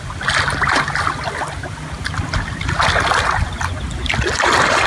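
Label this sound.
water splashing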